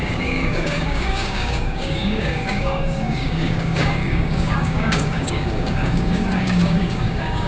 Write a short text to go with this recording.
walking in the street, Convenience stores, Zoom H4n+ Soundman OKM II